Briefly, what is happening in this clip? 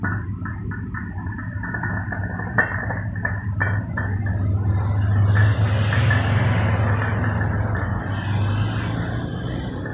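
Panasonic electric rice cooker cooking at the boil: irregular ticking and bubbling under the closed lid over a steady low hum.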